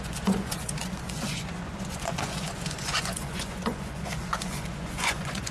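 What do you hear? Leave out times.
Scattered light clicks, taps and rustles of a clear plastic document pouch holding the owner's manuals being handled, over a steady low hum.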